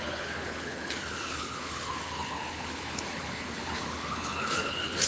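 Emergency vehicle siren in a slow wail, its pitch rising and falling about once every four to five seconds, over steady traffic noise.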